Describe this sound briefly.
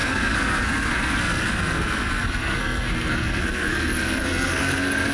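Motorcycle engine heard from on board while riding, its pitch repeatedly rising and falling with throttle and gear changes, over a constant rush of wind noise.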